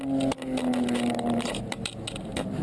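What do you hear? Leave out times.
BMW race car's engine running at low speed, heard from inside the stripped, roll-caged cabin, with many sharp rattles and knocks from the car's interior.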